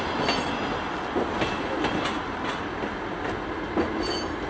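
Diesel multiple unit running over pointwork: a steady rumble with wheels clicking over the rail joints and crossings, and brief faint squeals from the wheels.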